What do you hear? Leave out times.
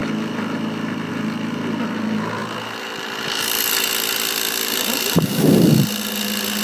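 Small CNC engraving machine cutting copper sheet: a steady spindle whine with a lower motor hum that comes and goes as the bit moves, and three brief louder surges. The spindle runs at a speed too slow for copper.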